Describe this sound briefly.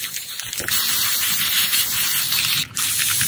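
Aerosol spray-paint can hissing in long sprays.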